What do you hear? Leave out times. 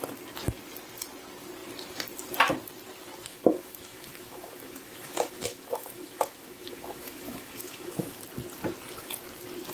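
Chicken stock poured into a hot skillet of ground beef, pasta shells and tomato sauce, the liquid splashing and bubbling with many small pops and crackles.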